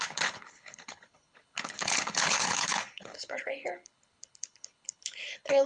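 Quick, dense clicking and rattling of makeup tools being handled, in two bursts: a short one at the start and a louder one about one and a half seconds in.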